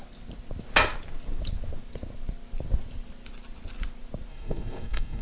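Scattered small metal clicks and ticks from handling a folding hex key set and swinging out a key to adjust a boring head, the sharpest click about a second in, over a faint steady hum.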